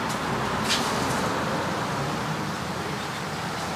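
Steady outdoor background noise with two faint, brief clicks in the first second.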